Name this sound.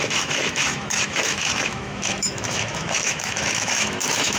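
seafood shells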